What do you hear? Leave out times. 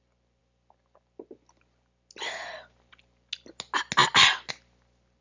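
Several hard, noisy breaths blown out through the mouth.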